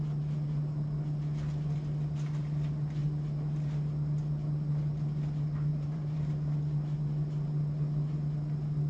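A steady low hum with a second, fainter tone above it, with a few faint, scattered clicks and knocks.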